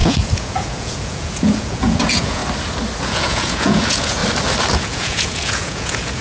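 Phone set down on dry leaf litter with a sharp knock, then scattered light footsteps and rustling in the dry leaves as a barefoot person and a dog walk close by.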